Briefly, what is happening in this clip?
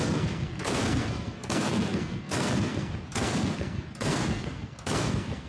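A row of carbide cannons, small cans charged with calcium carbide and water with a ball plugging each mouth, going off one after another as the acetylene is lit.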